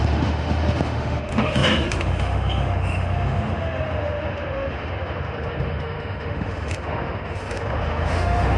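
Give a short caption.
Diesel engine of an old Russian tractor running steadily under load as it pushes its front blade through bushes, its pitch rising and falling slowly. Louder.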